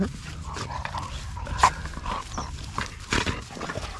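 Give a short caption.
Dogs at rough play: scuffling and many short sharp knocks, with brief vocal sounds and panting.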